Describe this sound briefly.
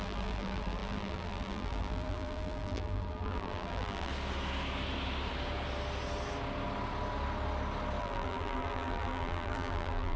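Concrete mixer truck's diesel engine running steadily.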